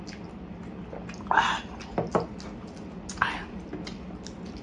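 Close-miked eating sounds from someone eating spicy instant noodles by hand: chewing and mouth noises, with a handful of short louder bursts in the middle.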